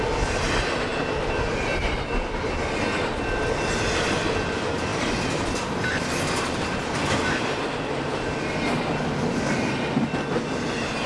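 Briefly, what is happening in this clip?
Empty intermodal well cars of a CSX freight train rolling past, steel wheels clattering and rumbling on the rails.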